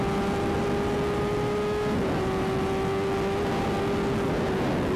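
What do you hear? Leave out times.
Honda CBR1000RR's inline-four engine accelerating hard from the rider's seat, over rushing wind: the revs climb steeply.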